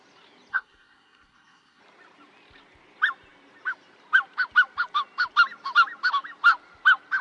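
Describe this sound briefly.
Black-necked swan calling.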